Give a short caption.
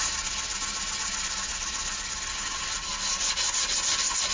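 240-grit sandpaper on a hand sanding block rubbing along a high-speed-steel knife blade in quick, even back-and-forth strokes.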